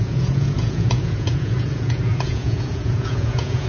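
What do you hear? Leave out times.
Corn kernels being stir-fried with butter in an aluminium wok: a slotted metal ladle turns and scrapes them, with scattered clicks of the ladle against the pan over a light sizzle. A steady low rumble sits underneath.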